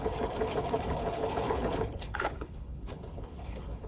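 Electric sewing machine stitching a seam at a steady speed for about two seconds, then stopping. Just after it stops there is one brief sharp sound, the loudest moment.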